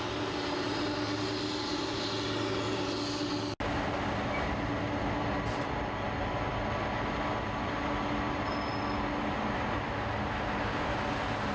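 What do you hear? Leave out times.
Four jet engines of a Boeing 747-400 running at taxi power, a steady rumble with several high, steady whining tones.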